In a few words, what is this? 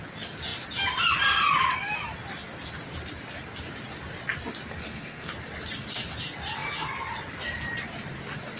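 rooster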